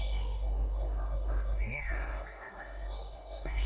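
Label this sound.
bird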